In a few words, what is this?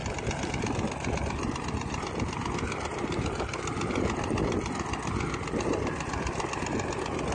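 tractor engine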